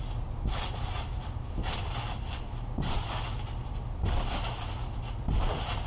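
Trampoline being bounced on: dull thumps of a jumper landing on the mat, about one every second or so, the three loudest in the second half, over a steady low rumble.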